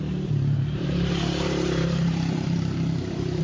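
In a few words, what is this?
vehicle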